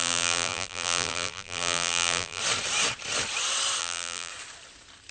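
Cordless battery-powered AKOIY mini chainsaw on an extension pole cutting through a tree limb, its electric motor and chain whining with the pitch sagging and recovering as the chain bites into the wood, with several brief dips. The saw winds down about four seconds in as the cut finishes.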